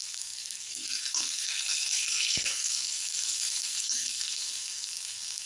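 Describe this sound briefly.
Chopped onion, green chilli and cumin hitting hot oil in a kadhai with peanuts.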